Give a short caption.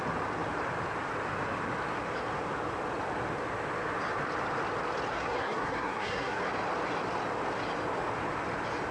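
Steady running noise of a train hauled by the preserved Class 52 'Western' diesel-hydraulic D1010, heard from an open carriage window as it comes slowly into a station.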